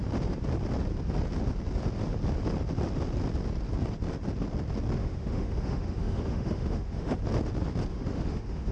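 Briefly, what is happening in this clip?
Steady wind rush buffeting a helmet-mounted camera's microphone on a motorcycle cruising at highway speed, with the bike's engine and tyre noise underneath.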